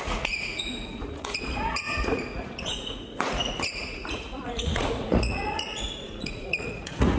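Badminton hall ambience: sharp racket-on-shuttlecock hits and short shoe squeaks on the court floor, mixed with voices echoing in the large hall.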